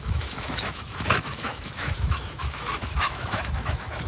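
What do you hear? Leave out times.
Dogs running up close over grass, panting, with quick footfalls.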